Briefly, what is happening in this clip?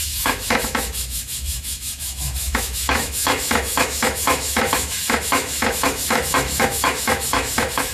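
Soapy steel skid plate scrubbed by hand with back-and-forth rubbing strokes, as it is washed before painting.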